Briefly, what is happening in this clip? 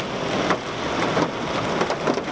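Heavy rain mixed with small hail pelting grass and wet pavement: a dense, steady patter dotted with sharp ticks of hailstones striking.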